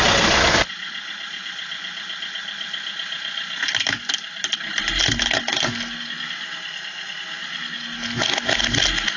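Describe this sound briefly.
Hard plastic toy cars cracking and snapping under a car tyre, in several clusters of sharp cracks, over a car engine running.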